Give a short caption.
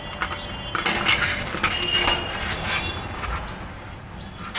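Scissors snipping through glitter paper to cut small strips, with the sheet rustling as it is handled: irregular crisp snips and clicks.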